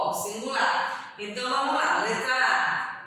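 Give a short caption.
A woman speaking in Portuguese, with short pauses and some drawn-out syllables.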